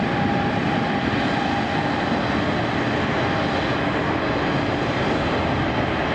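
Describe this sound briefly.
Rolls-Royce Trent XWB turbofan engines of an Airbus A350-900 spooling up to takeoff thrust.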